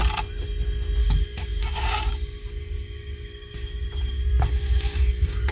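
Handling noise from a phone held close to an engine: light rubbing and scraping with a few sharp clicks scattered through, over a faint steady hum.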